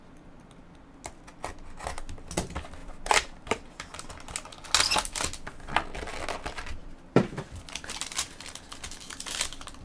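Packaging being torn and crinkled in the hands as a trading-card box is unwrapped and opened: irregular rustling and tearing of plastic shrink wrap and cardboard, ending with a foil card pack crinkling.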